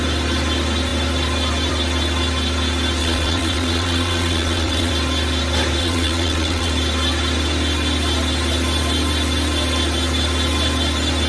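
Crankshaft grinding machine running steadily: a constant low motor hum with steady tones above it, and the hiss of the grinding wheel on the crankshaft.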